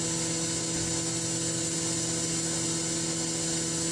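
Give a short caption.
Steady electrical hum with a constant hiss and no other sound: the noise floor of a silent film's transfer, with no soundtrack.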